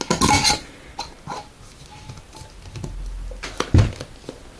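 Hands handling items on a table: a short rustle about half a second in, a few light clicks, and a single sharp knock just before four seconds as something is set down.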